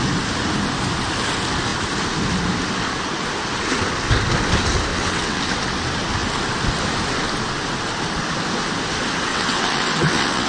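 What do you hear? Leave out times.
Fast river water rushing past a whitewater kayak at high flow, with the splashes of paddle strokes.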